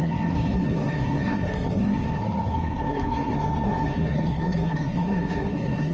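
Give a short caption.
SMRT C151 train's traction motors whining as it brakes into a station.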